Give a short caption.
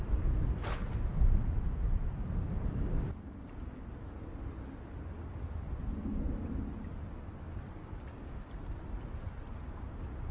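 Outdoor noise dominated by wind rumbling on the microphone, with a net crayfish trap being handled and moved about at the water's edge.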